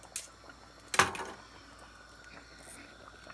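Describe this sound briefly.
A large pot of seasoned rice with ackee and chicken simmering on the stove, bubbling and crackling softly and steadily.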